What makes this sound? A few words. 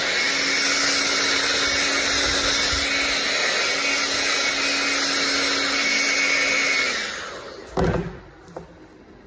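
hair dryer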